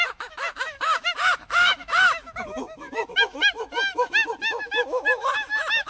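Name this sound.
animal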